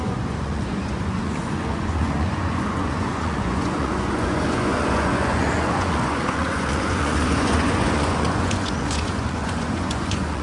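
Road traffic noise with the hiss of a vehicle's tyres on a wet road, swelling through the middle and fading again. A few light clicks sound near the end.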